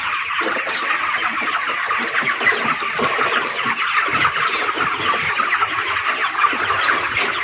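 A large flock of 25-day-old broiler chickens calling together: a steady, dense chatter of many short, high peeps and clucks overlapping.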